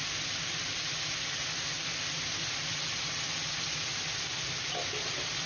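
Chicken pieces and sliced onion frying in hot oil in a pan: a steady sizzling hiss.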